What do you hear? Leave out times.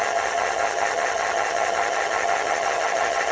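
USA Trains Docksider G-scale model steam locomotive running in place on rollers, giving a rhythmic chuff over a steady whine.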